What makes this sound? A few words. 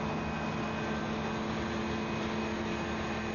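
fire truck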